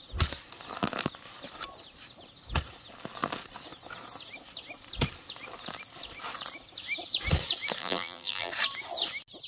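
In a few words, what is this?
hoe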